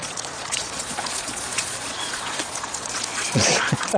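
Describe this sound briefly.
Dogo Argentino rolling and wriggling on dry grass, with scattered rustles and light clicks.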